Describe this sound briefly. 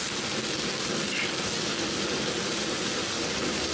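Strips of beef tenderloin searing in a smoking-hot wok: a steady, loud sizzle, with a wooden spoon now and then stirring and scraping the pieces.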